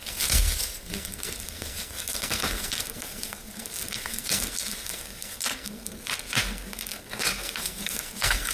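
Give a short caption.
Dry sticks being handled and snapped on a dry forest floor.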